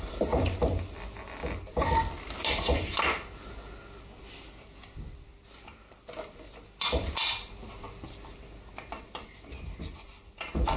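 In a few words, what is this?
swing arm pivot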